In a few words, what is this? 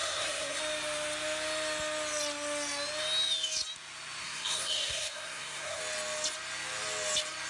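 router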